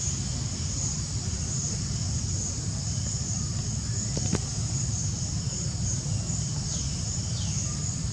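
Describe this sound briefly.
Steady chorus of insects: a high, shrill, finely pulsing drone that never lets up, over a low rumbling background.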